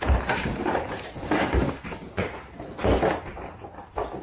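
Eating sounds: a metal fork clicking against a plastic food container while salad is picked up and chewed, in a few short, irregular knocks, the loudest about three seconds in.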